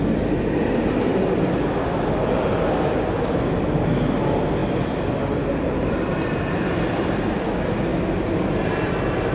Messe Berlin - elevator area
Messe Berlin during Linux Day, hall 7, elevator area